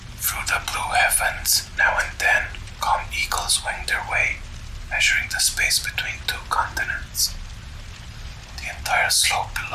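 Whispered storytelling, with a short pause about three-quarters of the way through, over a faint, steady low rumble of background ambience.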